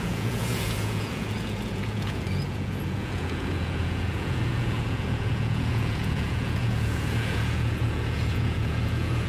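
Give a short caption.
Car driving on a highway, heard from inside the cabin: a steady low engine and road drone.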